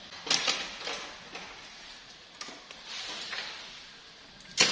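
Incense sticks scraping and tapping on a granite tile floor: a few scattered light clicks, a brief scrape about three seconds in, and a sharper click near the end.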